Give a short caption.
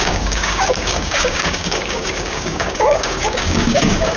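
Four-week-old schnauzer puppies eating their first solid food from steel bowls: many small clicks and smacks of mouths in the food, with short squeaks scattered throughout.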